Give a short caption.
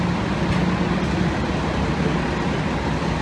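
Diesel fire engine idling at a steady rumble.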